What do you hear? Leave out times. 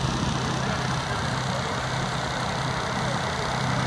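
Fire engine's diesel engine idling steadily, a low hum.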